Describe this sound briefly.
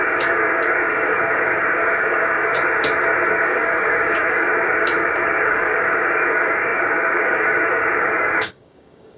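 Receiver hiss and static from a Yaesu FT-450D transceiver's speaker, tuned to 27.565 MHz on the 11-metre band.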